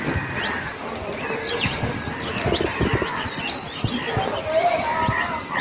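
Flock of rock pigeons pecking grain off a concrete floor: a faint scatter of irregular taps, with thin high chirps of sparrows over them.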